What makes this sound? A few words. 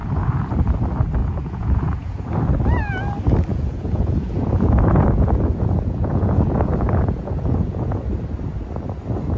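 cat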